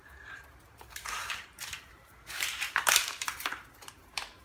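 Hard plastic toy race-track pieces being handled and fitted together: crackling, rustling bursts, loudest about three seconds in, then a short click.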